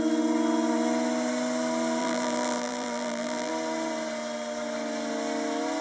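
Propeller motor of a radio-controlled model airplane droning steadily in flight overhead, its pitch wavering slightly as the plane turns and passes, with a brief rise and fall in pitch near the end.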